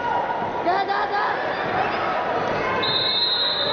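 Indoor sports-hall ambience during a women's freestyle wrestling bout: voices and chatter echo around the hall, and the wrestlers' shoes squeak and thud on the mat. About three seconds in, a high steady tone starts.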